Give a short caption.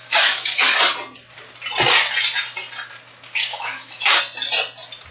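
Foil packs of Panini Prizm trading cards being torn open and handled: the wrappers crinkle and rip in repeated, irregular bursts, and the cards rustle as they are slid out.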